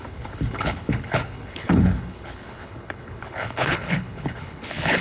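Utility knife cutting and scraping into the rubber air-spring bellows of a Lexus RX450h air strut, in a few irregular strokes with hand-handling knocks; the loudest, a dull knock, comes about one and a half seconds in.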